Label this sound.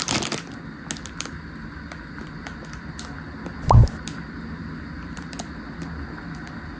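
packaging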